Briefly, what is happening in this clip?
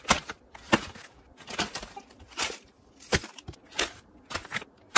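Clear plastic bags of dried parrot food being handled.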